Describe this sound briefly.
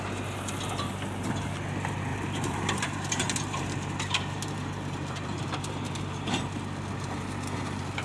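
Mahindra Arjun 605 DI tractor's diesel engine running steadily under load while driving a rotavator through dry soil, with scattered sharp clicks and knocks over the churning.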